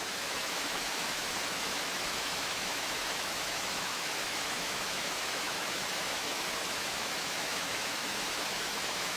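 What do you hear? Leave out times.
Waterfall running full down a steep rock face.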